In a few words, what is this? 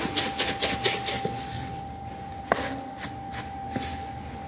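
tapping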